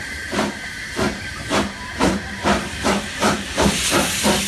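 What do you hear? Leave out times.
Double-headed narrow-gauge steam tank locomotives starting a passenger train.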